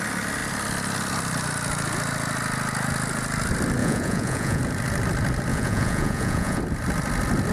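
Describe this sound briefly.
Engine of a large radio-controlled Marchetti SF260 model plane running at low throttle as it taxis on grass.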